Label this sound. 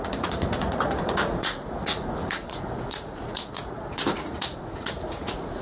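clicks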